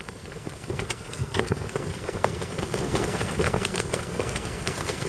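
Strong wind buffeting the microphone aboard a moving motorboat, over the steady hum of its engine; it grows louder about half a second in.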